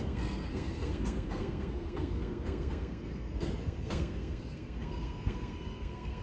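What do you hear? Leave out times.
New York City subway train of R142-series cars running on elevated track, wheels clacking over the rail joints with a steady rumble.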